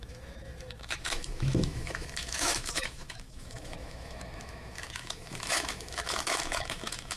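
Foil trading-card pack wrapper crinkling and tearing as it is opened by hand, faint, in two spells of crackles: one around one and a half to two and a half seconds in and another around five and a half to six and a half seconds in.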